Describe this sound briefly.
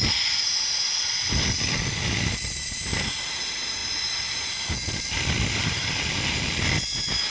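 Zipline ride: wind rushing past and a steady high whine from the trolley running along the steel cable.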